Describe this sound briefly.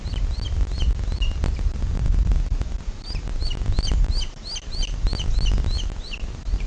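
Booted eagle chick calling in short series of thin, high-pitched notes, repeated again and again, typical of begging while the adult feeds it. A low rumble runs underneath.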